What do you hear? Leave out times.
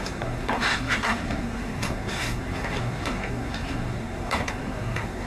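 Hand guard bracket and bar-end mount being fitted to a motorcycle handlebar.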